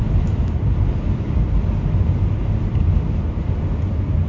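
Steady low rumble of a 1995 Ford F-150 cruising on the road, heard from inside the cab: engine and tyre noise at an even pace.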